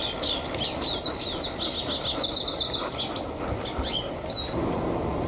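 A small songbird singing faintly: a fast, varied run of high chirps and slurred notes lasting about four and a half seconds, then stopping.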